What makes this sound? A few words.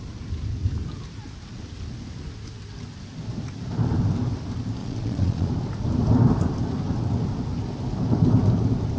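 thunderstorm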